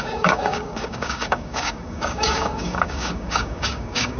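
Oil filler cap being screwed onto an engine's valve cover by a gloved hand: two sharp clicks near the start, then light scraping and ticking of the cap turning, over a steady low hum.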